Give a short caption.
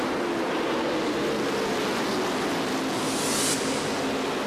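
A pack of NASCAR Busch Series V8 stock cars racing at full throttle, their engines blending into one steady, loud drone whose pitch drifts slightly.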